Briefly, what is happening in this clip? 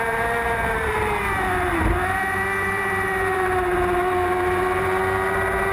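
Racing superbike engine at high revs, heard onboard at speed, with rushing noise underneath.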